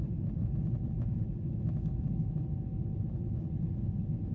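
Steady low rumble of a Boeing 777-300ER's cabin in flight, the engine and airflow noise heard from a window seat, with a faint steady high hum over it.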